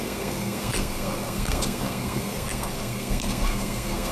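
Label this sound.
dough scraper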